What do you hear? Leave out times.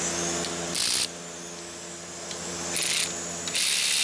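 Electric ratchet spinning out a 10 mm bolt on the rear brake caliper assembly.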